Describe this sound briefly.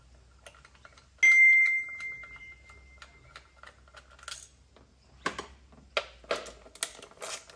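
Hand ratchet wrench with an extension clicking in two long runs of quick, even clicks while loosening spark plugs.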